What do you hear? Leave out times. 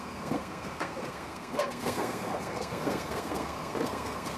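Irregular metallic clicks and taps of clecos being pushed into an aluminium aircraft wing skin, over a faint steady tone.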